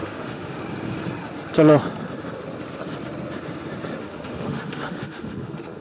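Motorcycle running steadily at low speed while crossing a shallow, muddy river ford and its gravel bed.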